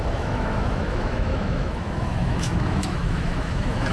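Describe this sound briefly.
City street traffic: a steady low rumble of cars.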